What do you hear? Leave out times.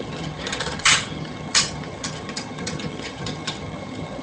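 Sharp clicks and snaps at irregular intervals as parts are pried and pulled at the edge of an opened HP Pavilion dv2000 laptop's chassis.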